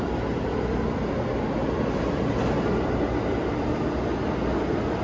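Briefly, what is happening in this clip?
A New York City subway train running through the station with a loud, steady rumble.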